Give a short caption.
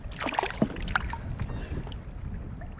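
Lake water splashing and sloshing as a muskie is held in the water alongside the boat to revive it for release.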